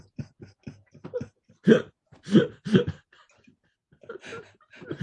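Men laughing in a run of short, breathy bursts, the loudest about two to three seconds in.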